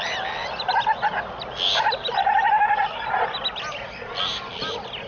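Birds calling and chirping, many short notes overlapping, with a quick run of repeated notes about two seconds in.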